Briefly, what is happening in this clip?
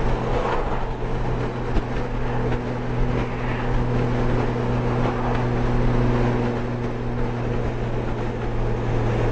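Honda Gold Wing touring motorcycle running at steady road speed, heard from the rider's seat: a continuous engine drone under rushing wind.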